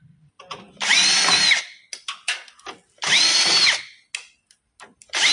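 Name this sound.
cordless drill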